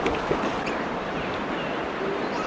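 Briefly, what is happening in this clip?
River water rushing steadily around a floating inflatable dock.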